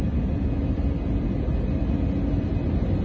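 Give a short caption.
Airbus A320's jet engines at takeoff thrust, heard inside the cabin from a seat over the wing.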